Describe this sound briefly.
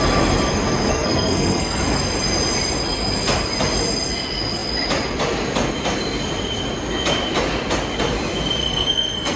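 A New York City subway train of the R142 family moves through the station with a loud rumble that gradually fades.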